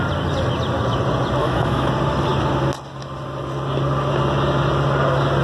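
Steady low outdoor background hum. About two and a half seconds in there is one sharp click, after which the hum drops away and slowly builds back.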